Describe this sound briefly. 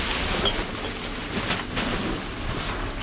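Continuous rustling and crinkling of plastic trash bags and loose rubbish being rummaged through by hand, with scattered small knocks and clicks.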